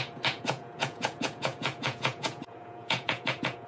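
Chef's knife slicing garlic cloves on a plastic cutting board: quick, even knocks of the blade on the board, about five a second, with a short pause a little past halfway.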